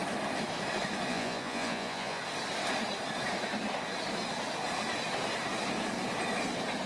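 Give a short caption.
A passenger train's coaches rush past close by at speed: a steady rumble and clatter of wheels on rail, with a faint high whine from the wheels.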